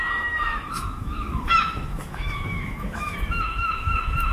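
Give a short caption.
Gulls calling repeatedly in short, harsh cries over a steady low rumble of wind.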